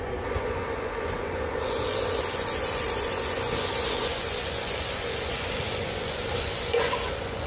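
Ground beef sizzling in a hot frying pan on an induction cooktop: the sizzle starts about one and a half seconds in as the meat meets the pan and holds steady. A single clink of the utensil against the pan comes near the end.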